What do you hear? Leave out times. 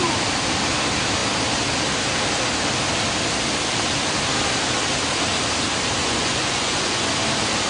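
Waterfall cascading over tiers of rock: a steady, even rush of falling water.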